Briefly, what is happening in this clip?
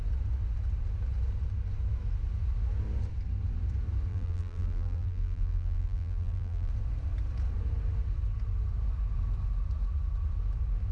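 Car engine and road rumble heard from inside the cabin while driving on snow.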